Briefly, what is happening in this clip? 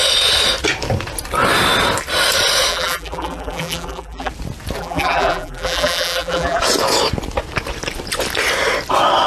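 Close-miked eating of a braised sheep head in spicy sauce: chewing and biting, with wet tearing and sticky clicks as the saucy meat is pulled apart by hand. Sharp clicks come many times.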